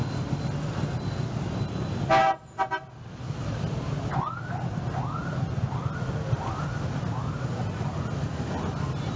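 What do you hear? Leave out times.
City street traffic running steadily.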